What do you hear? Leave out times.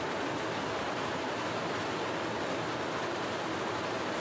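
Steady rush of water and spray with a faint mechanical hum underneath, from a high-speed boat running at speed, unchanging throughout.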